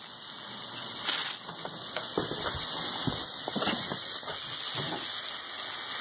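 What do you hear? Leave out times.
Chicken-of-the-woods mushroom pieces sizzling in melted butter in a frying pan, a steady hiss, with short clicks and scrapes now and then as metal tongs turn them in the pan.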